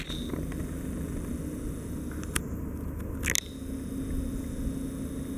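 Low, steady rumble of an approaching train with a faint steady hum, broken by three sharp clicks, the loudest just after the start, the others near the middle.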